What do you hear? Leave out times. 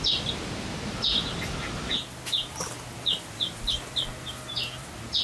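Small birds chirping.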